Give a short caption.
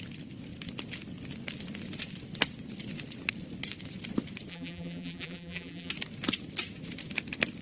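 Wood fire burning in a fireplace, crackling with frequent irregular sharp pops over a steady low flame noise.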